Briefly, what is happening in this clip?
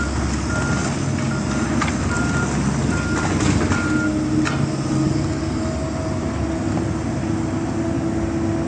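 Hydraulic excavator running as it demolishes a wood-frame building.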